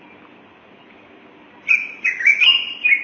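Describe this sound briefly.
Stone-curlew (karawan) calling.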